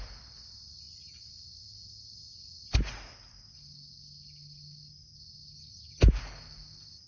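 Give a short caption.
Six single shots from a CZ 457 MTR .22 LR rifle. There is a long pause after the first.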